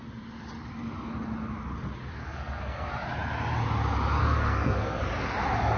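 A road vehicle approaching along the road, its tyre and engine noise growing steadily louder and loudest near the end.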